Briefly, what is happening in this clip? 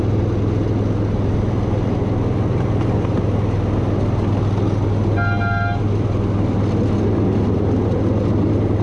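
Ride-on miniature train running steadily along its track with a constant low hum.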